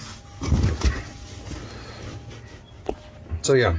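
Handling noise from a phone being moved and set back in place: a low bump about a second in, faint rubbing, and one sharp click near the end.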